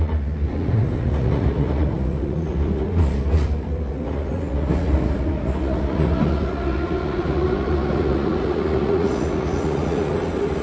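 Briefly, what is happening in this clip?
Moscow metro train pulling away and picking up speed.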